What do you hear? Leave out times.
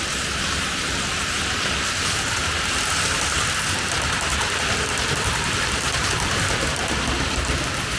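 H0-scale Märklin model train rolling along the track: a steady rumble of wheels and motor with many fine clicks.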